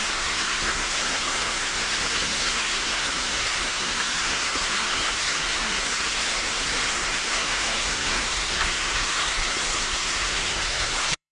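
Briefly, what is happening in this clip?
Steady rushing outdoor ambience, an even hiss with no distinct events.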